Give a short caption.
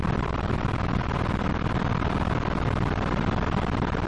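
Helicopter in flight heard from inside the cabin: a steady, unchanging drone of engine and rotors.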